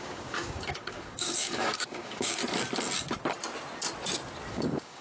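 Steel car window-regulator rails and brackets and a ratchet wrench handled on a plywood board: a run of metal clicks, knocks and scrapes against metal and wood, busiest in the middle.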